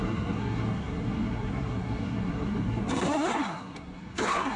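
Impact wrench rattling steadily for about three seconds, then two short louder bursts in which the motor spins up and winds back down. It is loosening rusted tensioner bolts on a corn header's row units.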